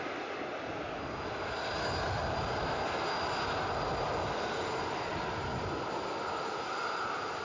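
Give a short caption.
Boeing 737-800's CFM56-7B jet engines at low taxi power as the airliner taxis past: a steady rush of engine noise with a high whine that slowly sinks in pitch, over a low rumble that swells and fades.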